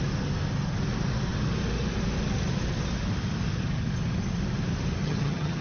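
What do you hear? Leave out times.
Steady traffic noise heard from a motorcycle riding slowly in dense city traffic: engines of the motorcycle and the surrounding cars and motorbikes running, as a deep, even rumble with no sudden events.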